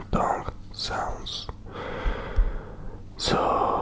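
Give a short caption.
Close-miked ASMR mouth and tongue sounds: wet clicks, smacks and tongue pops in irregular bursts, mixed with breathy, whisper-like sounds.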